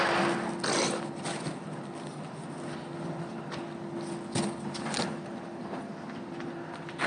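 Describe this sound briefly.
Doosan DL420 wheel loader running with a steady hum.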